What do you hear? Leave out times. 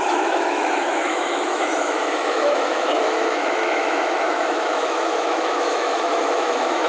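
JCB tracked excavator's diesel engine and hydraulics running steadily while digging mud, with a whir whose pitch rises and falls now and then as the arm works.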